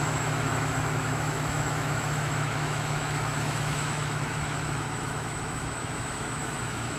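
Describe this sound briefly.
Sakpattana KM-D 4.1 rice combine harvester, with its 225 hp turbocharged engine, running steadily while harvesting: a constant mechanical drone with a thin high whine.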